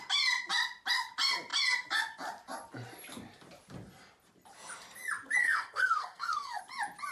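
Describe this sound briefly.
Several five-week-old Siberian husky puppies whining and crying, many high, wavering cries overlapping.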